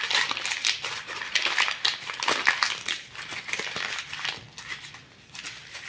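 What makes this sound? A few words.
paper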